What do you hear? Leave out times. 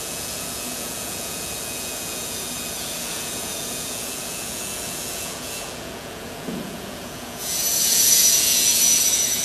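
Workshop machinery running with a steady hum and a high whine.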